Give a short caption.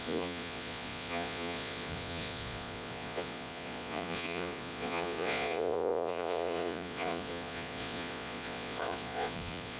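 Egg roll filling of shredded cabbage and ground chicken sizzling on a flat-top griddle while metal spatulas stir and scrape it.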